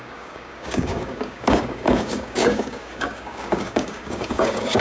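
Cardboard box being opened and its contents handled. From about a second in come an irregular run of sharp knocks, scrapes and rustles of cardboard flaps and plastic-wrapped parts.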